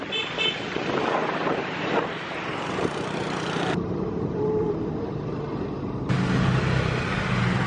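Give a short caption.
Motor scooter riding in traffic: a rough rush of wind and road noise.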